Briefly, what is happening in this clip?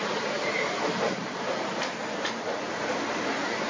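Double-headed Class 37 diesel locomotives, with English Electric V12 engines, running past at close range, a steady loud mix of engine and rail noise.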